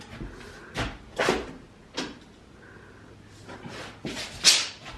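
Steel tape measure being handled: several short rattles and clacks, the loudest a sharp zip near the end as the blade is let back into its case.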